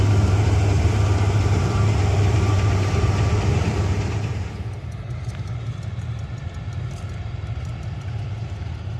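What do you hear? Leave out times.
A combine harvester's diesel engine runs steadily with a strong low hum.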